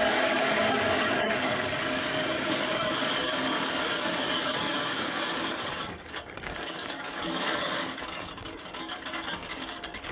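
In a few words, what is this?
wood pellets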